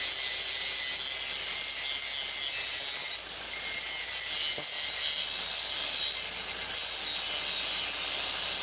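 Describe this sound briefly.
Corded angle grinder grinding steel bar, a loud, steady harsh grinding noise over the motor's whine.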